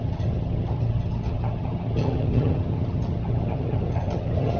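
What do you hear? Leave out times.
Ship-to-shore container crane's electric drives heard from the operator's cab as the trolley and hoist move the spreader: a steady low hum with motor whine.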